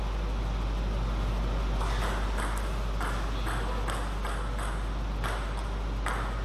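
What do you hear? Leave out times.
Table tennis ball clicking off bats and the table in several short bursts of rapid ticks, with pauses between rallies. A steady low hum runs underneath.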